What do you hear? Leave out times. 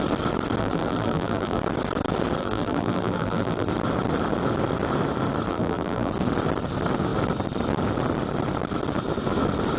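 Steady rush of wind on the microphone mixed with the road noise of a vehicle travelling at traffic speed, loud and even throughout.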